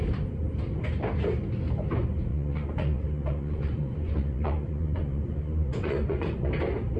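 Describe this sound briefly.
Small bottles and jars knocking and clinking as someone rummages in an open refrigerator.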